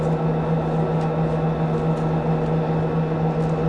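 Steady electrical hum with a strong low tone and a hiss over it, and a few faint clicks.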